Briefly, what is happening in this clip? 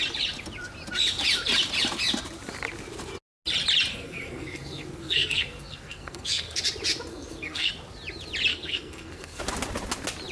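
Pigeons in and around a nest box: repeated short high chirps and squeaks, with wing flaps and a few low pigeon calls.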